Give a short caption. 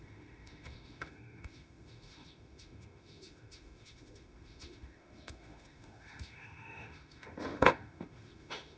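Pliers clicking and snapping against a small toy motorcycle model as it is taken apart.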